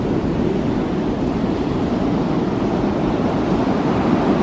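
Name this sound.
ocean surf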